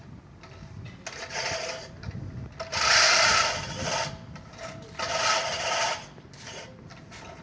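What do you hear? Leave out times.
Manual push reel lawn mower cutting grass.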